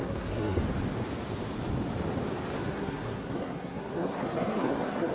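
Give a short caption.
Choppy, wind-driven waves breaking on a pebble beach, with gusty wind buffeting the microphone.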